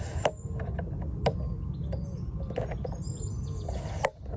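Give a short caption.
Small birds chirping in short high calls over a steady low rumble, with three sharp clicks.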